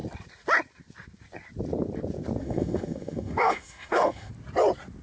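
Dog barking: a single bark about a second in, then a run of barks about every half second through the second half. Between them is a stretch of low rough noise.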